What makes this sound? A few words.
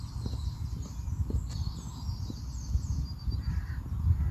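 footsteps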